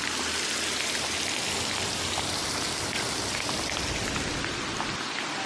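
A steady, rain-like hiss of splashing or running water, with scattered short high ticks through it.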